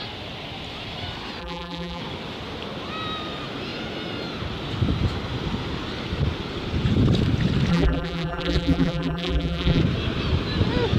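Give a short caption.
Surf washing on a shore as a steady hiss.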